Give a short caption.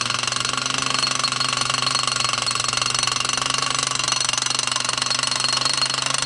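Tractor-mounted post driver hammering wooden fence posts into the ground, with rapid repeated blows over the tractor's steadily running diesel engine.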